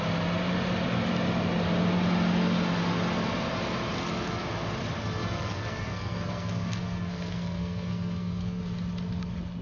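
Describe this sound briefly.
John Deere 8245R tractor's six-cylinder diesel engine running steadily under load while pulling a Case IH chisel plow.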